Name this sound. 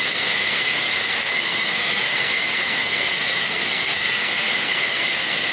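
jet engine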